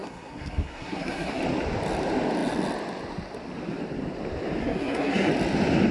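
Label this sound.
surf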